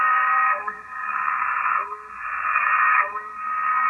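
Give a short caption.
Shortwave numbers station G06 heard through a WebSDR receiver.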